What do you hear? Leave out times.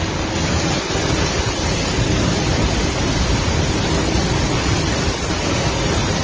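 Steady rain falling, an even hiss, with wind buffeting the microphone.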